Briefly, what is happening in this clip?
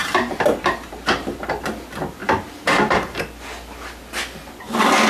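Plastic top vent panel of an over-the-range microwave being fitted back in place and screwed down with a hand screwdriver: scattered clicks, knocks and scrapes.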